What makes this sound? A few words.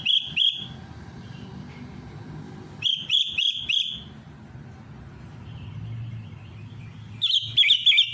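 bulbul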